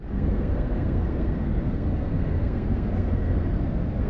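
Steady low rumble and hiss with a faint high steady whine from a Greater Anglia Stadler train standing at the platform, starting abruptly just after the beginning.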